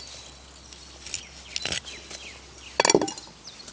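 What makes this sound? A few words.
knife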